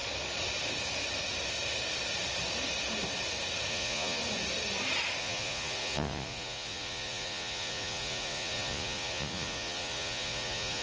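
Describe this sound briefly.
Steady roar of a gas-fired glassblowing furnace and glory hole.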